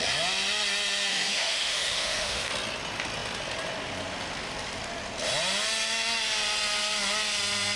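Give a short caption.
Chainsaw cutting up in a tree, revving up and falling back again and again as it works through limbs.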